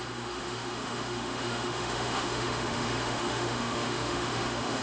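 Air-conditioning condensing unit running with almost no refrigerant: the compressor runs with a steady hum under a rattle from its check valve, which rattles because there is not enough refrigerant flow to hold it open.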